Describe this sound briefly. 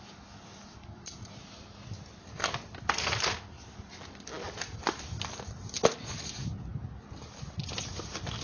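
Gift-wrapping paper on wrapped presents crinkling and rustling in irregular bursts as the packages are handled and moved.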